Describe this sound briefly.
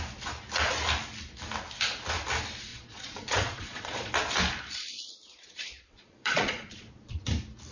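A kitchen knife cutting cauliflower florets from the stem on a plastic cutting board: a string of irregular crunching cuts and taps on the board.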